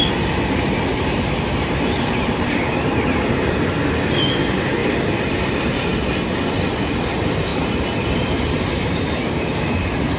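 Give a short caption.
Freight train of car-transport wagons loaded with vans rolling past at a steady speed: a continuous rumble of wheels on rails, with a few brief high squeaks now and then.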